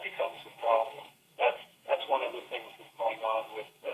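Speech only: a person talking over a telephone line, the voice thin and narrow-sounding.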